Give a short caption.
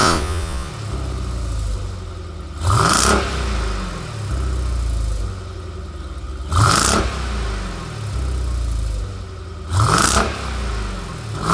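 Supercharged 6.2-litre Hemi V8 of a Jeep Grand Cherokee Trackhawk, heard through its exhaust, idling and blipped.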